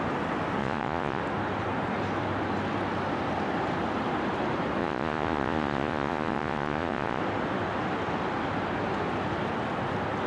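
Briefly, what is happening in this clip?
Steady outdoor rumble of wind and distant engines.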